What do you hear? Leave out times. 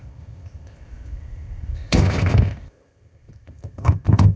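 JCB 3DX backhoe loader's diesel engine running steadily.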